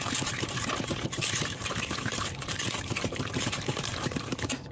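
Spoon stirring thick macaroni and cheese in a stainless steel Instant Pot inner pot: a steady run of small wet clicks and scrapes.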